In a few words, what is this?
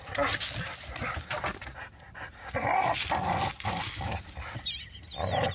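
dog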